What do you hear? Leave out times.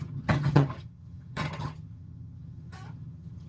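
A strip of double-sided tape being handled, with scattered rustles and light clicks.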